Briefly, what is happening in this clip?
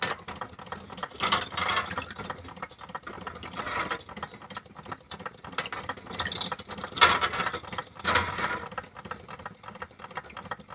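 Carette tinplate water elevator toy running: a fast, steady clatter of its bucket chain and gearing.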